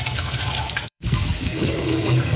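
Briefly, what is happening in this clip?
Tap water running steadily onto a plastic washing machine lint filter and splashing off its mesh into the sink as the dust is rinsed out.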